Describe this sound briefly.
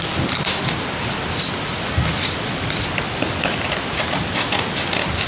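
Scissors trimming excess paper in many short, irregular snips, faint and hard going.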